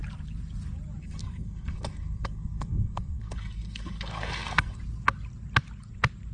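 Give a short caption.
Wading and sloshing in shallow muddy floodwater.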